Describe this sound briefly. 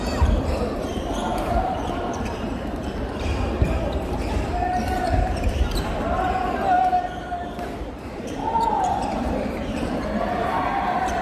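Badminton being played in a large hall: sharp racket hits on shuttlecocks and short squeaks of court shoes on the floor, with voices in the background.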